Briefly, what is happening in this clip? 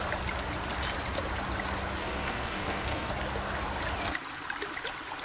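Outdoor ambience: a steady rushing hiss.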